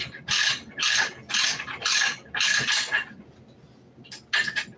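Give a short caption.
A 7/16 ratchet and socket clicking in quick back-and-forth strokes while it undoes the bolts that hold a wheelchair's rear caster.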